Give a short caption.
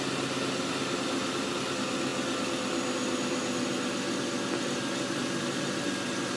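Chevrolet 3.5-litre 3500 V6 engine idling steadily with the hood open.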